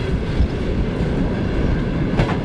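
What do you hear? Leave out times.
A ChS4T electric locomotive and its passenger coaches rolling past at close range.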